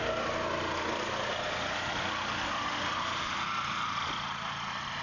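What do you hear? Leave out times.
Small gasoline engine of a Club Car XRT900 utility cart running as it drives through deep snow, its pitch rising and falling.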